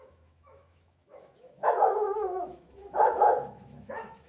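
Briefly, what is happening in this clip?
Dogs vocalizing: faint short grumbles and whines.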